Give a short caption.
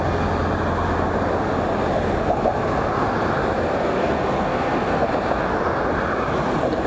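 Steady rushing noise of road traffic on a bridge deck.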